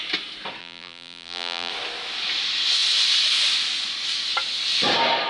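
A few light clicks and knocks, then a steady hiss from about one and a half seconds in that grows louder and keeps going.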